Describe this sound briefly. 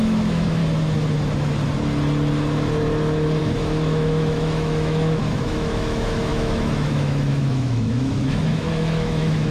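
Renault 5 Turbo 2's mid-mounted turbocharged four-cylinder engine heard from inside the cabin under hard driving, its pitch holding steady for stretches and stepping down with the gears.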